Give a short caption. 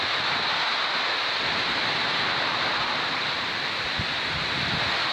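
Steady rushing hiss of running water.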